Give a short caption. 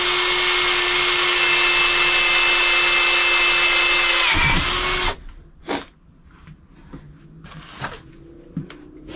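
Cordless drill boring a hole in a PVC pipe.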